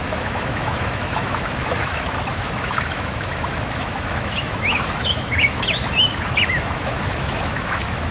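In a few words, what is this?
water ambience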